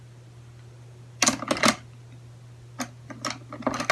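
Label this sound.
makeup brushes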